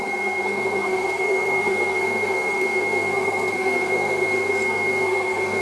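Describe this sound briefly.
Electric potter's wheel running steadily, its motor giving a high whine over a low hum while wet clay is thrown.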